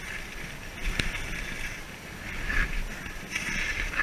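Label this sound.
skis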